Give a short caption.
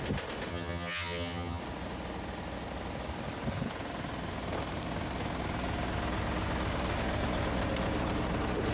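Isuzu Giga heavy truck's diesel engine idling steadily.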